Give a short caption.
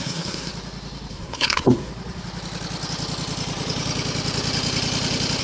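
The engine of a portable bandsaw sawmill running steadily.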